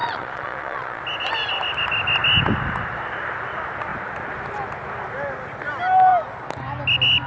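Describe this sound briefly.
Indistinct voices of coaches, players and spectators calling out across an open football field, in short scattered shouts over a steady outdoor background.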